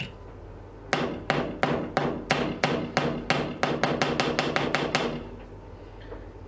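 Small hammer tapping a can opener's metal cutting blade clamped in a bench vise. One tap comes first, then, about a second in, a run of about twenty sharp metal-on-metal taps that get quicker and quicker before stopping.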